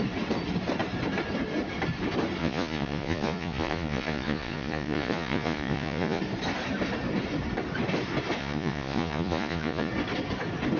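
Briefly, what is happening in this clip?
Passenger coaches of the departing Millat Express rolling past close by, their wheels clattering over the rail joints.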